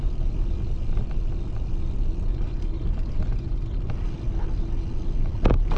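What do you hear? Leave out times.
Steady low rumbling noise of a bicycle ride: wind on the microphone and tyres rolling on the asphalt path.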